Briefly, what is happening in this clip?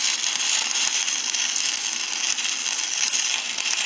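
Electric arc welding: the arc is struck in a handful of short crackling bursts.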